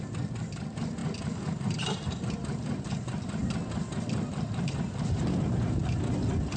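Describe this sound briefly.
Engine-driven machinery of a concrete block-making setup, a drum concrete mixer and block press, running steadily with a fast, even chugging beat.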